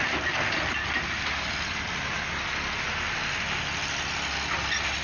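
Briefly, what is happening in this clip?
Caterpillar crawler excavator working: its diesel engine runs as a steady low drone.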